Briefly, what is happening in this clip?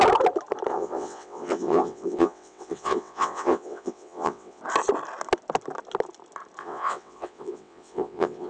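Underwater sound of a diver's camera moving through water.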